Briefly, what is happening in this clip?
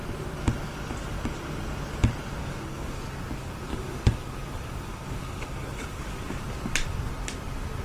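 Steady low hum and hiss with about six sharp, separate clicks scattered through it.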